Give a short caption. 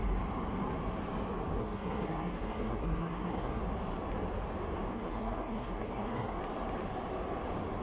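Docklands Light Railway B07 stock train running, heard from inside the car: a steady rumble and rush of the wheels on the track.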